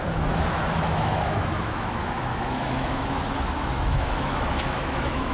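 Street traffic: motor vehicles running on the road, a steady low noise with the hum of an engine close by.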